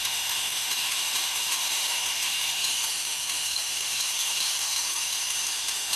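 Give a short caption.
Horikawa Piston Action Engine Robot, a 1970s battery-operated toy, running: its motor and gear train whirr and clatter with a fast, even ticking.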